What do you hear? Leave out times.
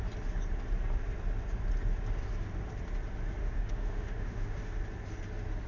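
Heard from inside the cab: a vehicle's engine running and its tyres on a gravel road, a steady low rumble.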